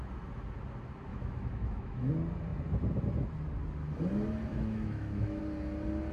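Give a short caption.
Porsche 911's flat-six engine heard from inside the cabin while driving at moderate speed, over steady road noise. The engine note mostly holds steady and rises and drops with throttle and gear changes.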